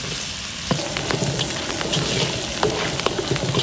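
Chicken feet and aromatics sizzling in hot oil in a large wok while being stir-fried. A metal ladle scrapes and knocks against the wok, with clicks coming more often from about a second in.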